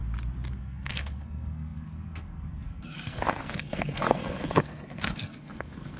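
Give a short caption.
A low steady rumble with scattered light clicks.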